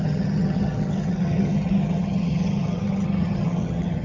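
Mega truck's engine held at high, steady revs during a timed mud-race run, its pitch nearly constant.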